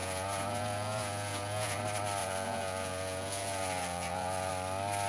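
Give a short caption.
Yasuka backpack brush cutter's small petrol engine running steadily while cutting grass and weeds, its pitch wavering up and down again and again as the cutting head sweeps through the growth.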